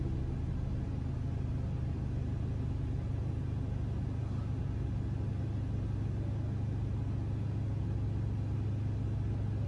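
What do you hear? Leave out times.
Cabin sound of a New Flyer DE60LFR diesel-electric hybrid articulated bus, its Cummins ISL six-cylinder diesel and Allison EP50 hybrid drive running.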